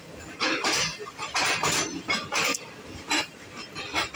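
Passenger train coaches rolling slowly past, with irregular metallic clanks and clinks from the wheels and running gear.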